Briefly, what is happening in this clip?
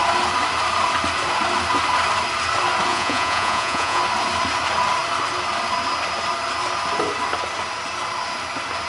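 Cosmetic mixer tank's electric motor and agitator running steadily, with a high whine over a noisy hum, churning a thick white cream.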